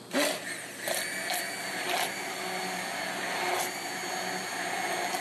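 A sharp knock under half a second in, then a hand-held immersion blender starts about a second in and runs steadily at high speed, blending fruit purée in a plastic cup.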